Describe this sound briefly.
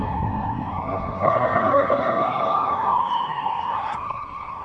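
A loud rushing whoosh that slowly fades.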